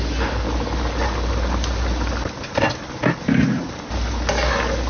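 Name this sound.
cookware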